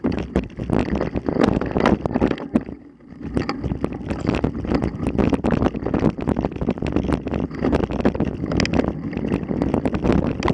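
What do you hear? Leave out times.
Wind buffeting the microphone with a steady rumble, broken by frequent sharp knocks and rattles.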